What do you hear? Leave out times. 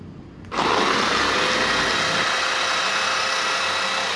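Portable USB-rechargeable food chopper's motor spinning its triple stainless-steel blades through shallots.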